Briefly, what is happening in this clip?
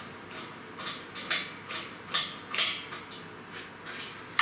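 Metal clicks and clinks of cap screws being fastened with a hex key into a linear guide rail on a welded steel-tube frame.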